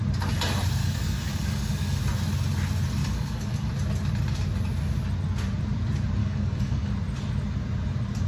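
A steady low mechanical hum, with a few light knocks as a steel pot is moved onto the electric coil stove, the clearest about half a second in.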